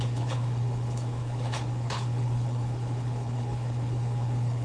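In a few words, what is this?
electrical hum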